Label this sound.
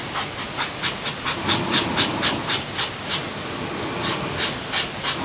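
marker pen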